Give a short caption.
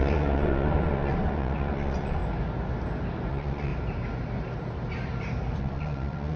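A London Underground Northern Line train passing.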